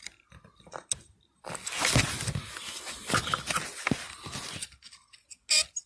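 A steel pick scraping and clicking in the oil pressure sensor port of the engine block, prying at the oil screen: a few scattered clicks, then about three seconds of scraping with three sharp clicks, and one short scrape near the end.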